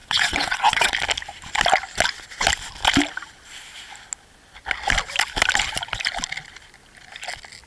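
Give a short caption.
Water sloshing and churning against an underwater camera's housing as a pike thrashes with a lure in its mouth.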